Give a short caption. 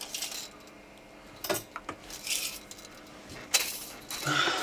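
Steel tape measure being pulled out and lowered into a boat's bilge: several short metallic clinks and scrapes.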